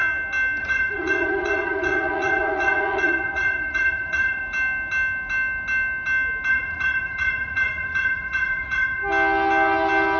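Railroad crossing bell ringing steadily at about two strikes a second while the signal is active. An approaching freight locomotive's air horn sounds twice behind it: a long blast about half a second in and a shorter one near the end.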